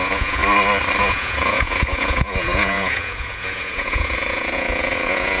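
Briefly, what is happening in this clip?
Kawasaki KX125 two-stroke single-cylinder motocross engine under load while being ridden. The note rises again and again as the throttle is opened through the gears.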